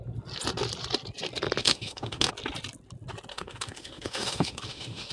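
Packaging being crinkled and torn open by hand in quick, irregular bursts with sharp crackles, starting about half a second in: a boxed GPS navigator being unwrapped.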